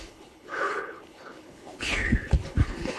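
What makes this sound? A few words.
footsteps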